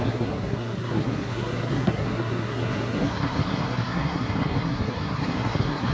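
Honda CB500X parallel-twin motorcycle engine running steadily at cruising speed, mixed with a steady rush of wind and road noise.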